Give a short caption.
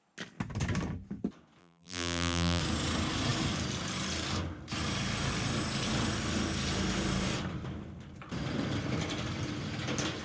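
A handheld power tool cutting across a corrugated metal roofing sheet.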